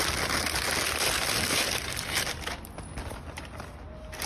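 Thin plastic bag crinkling and rustling as a pouch is pulled out of it. It is loud for about two seconds, then fades to faint, scattered rustles.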